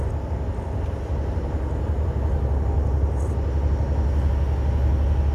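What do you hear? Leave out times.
Semi-truck's diesel engine and tyre noise heard from inside the cab while cruising on the highway.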